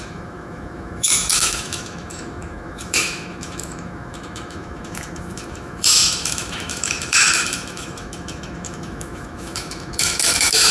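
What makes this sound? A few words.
plastic parts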